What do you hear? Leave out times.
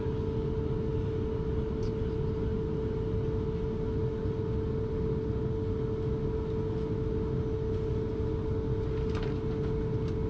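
Inside an electric suburban passenger train running between stations: a steady whine over the low rumble of wheels on the track, with a few faint clicks.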